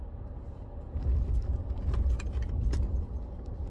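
Low rumble inside a car's cabin, swelling from about a second in, with a few light clicks and rattles.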